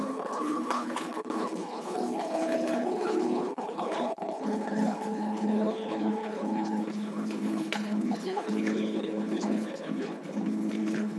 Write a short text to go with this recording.
Second part of my time in the market